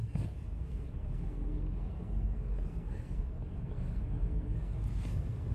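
Steady low rumble of a car's engine and tyres heard from inside the cabin while driving slowly in dense traffic.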